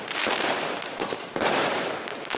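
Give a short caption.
Lesli Vuurwerk 'Leo' fireworks cake firing shot after shot.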